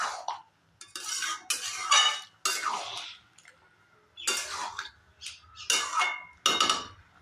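Metal spatula scraping and stirring through thick, wet tomato chutney in a metal kadai, in a run of separate scrapes about one a second.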